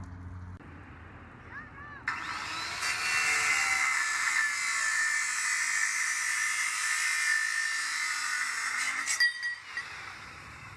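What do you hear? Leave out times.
Electric circular saw spinning up and cutting through galvanized steel pipe.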